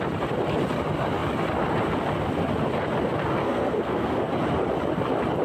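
Steady wind rush over the microphone of a moving motorcycle, with the bike's engine running underneath.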